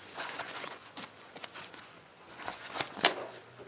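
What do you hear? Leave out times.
Rustling and handling of a black fabric travel bag and the clothes inside it as it is searched. Several sharp knocks and clicks sound through it.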